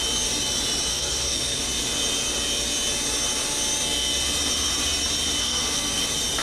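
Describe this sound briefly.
CCP Star Wars TIE Fighter nano helicopter, a two-channel coaxial, in flight: its tiny motors and contra-rotating rotors make a steady high-pitched whir.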